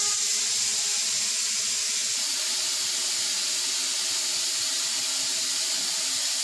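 Rotary ayran cup filling and sealing machine running, heard mostly as a loud, steady air-like hiss over a faint low hum, with no clear cycling in it.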